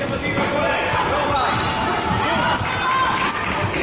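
Futsal ball being kicked and bouncing on a wooden sports-hall floor, under voices of players and spectators talking and shouting, echoing in the large hall. Two short high squeaks near the end.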